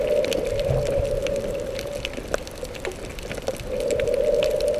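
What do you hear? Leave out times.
Underwater sound through an action camera's waterproof housing.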